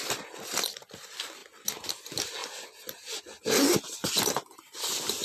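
Stiff waxed canvas of a Filson Tin Cloth travel kit rustling and crinkling as it is handled, with a louder scraping burst about three and a half seconds in as the metal zipper is worked.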